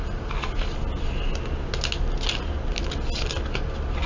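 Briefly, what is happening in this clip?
Trading cards being handled and sorted: irregular crisp ticks and rustles of card stock being picked up, slid and set down, over a steady low hum.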